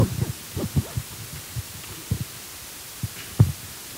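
Handheld microphone handling noise: a string of soft, irregular low thumps and knocks, with the loudest one near the end.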